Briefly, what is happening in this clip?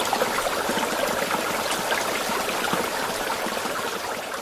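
Running water of a stream.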